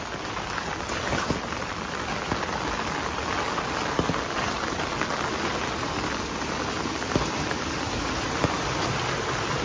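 Heavy rain falling steadily, with a few sharper drop hits standing out.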